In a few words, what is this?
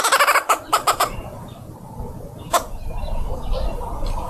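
wood hoopoe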